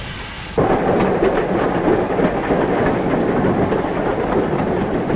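A soft hiss from an approaching narrow-gauge steam train, then, after a sudden cut about half a second in, the louder rattle and rumble of the train running along the track, heard from on board.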